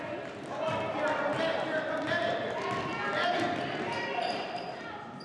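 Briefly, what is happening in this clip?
A basketball being dribbled and bouncing on a hardwood gym floor, with shouting voices echoing through the large gym.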